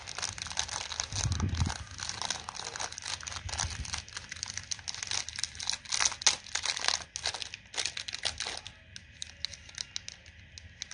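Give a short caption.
Small plastic jelly sweet packet crinkling as it is handled and torn open.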